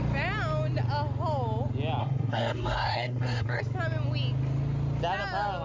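ATV engine running at a steady pitch while the riders talk over it; the engine note changes about five seconds in.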